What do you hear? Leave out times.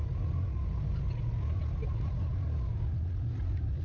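Engine of an off-road utility vehicle running as it drives along a rough dirt trail: a steady low rumble.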